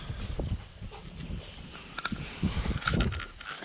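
Wind rumbling on the microphone and footsteps on wet, muddy ground, with a few light clicks in the second half.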